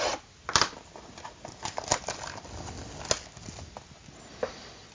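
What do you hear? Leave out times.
Plastic shrink wrap being torn off a trading-card box and crumpled, a run of faint crackles, rustles and short tearing sounds.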